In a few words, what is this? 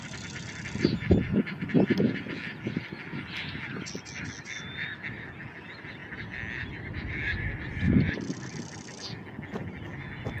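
waterfowl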